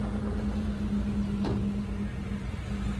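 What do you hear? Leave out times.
Heavy earthmoving machine's diesel engine running steadily.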